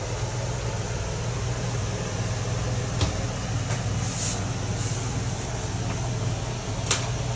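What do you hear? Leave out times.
A steady low mechanical hum.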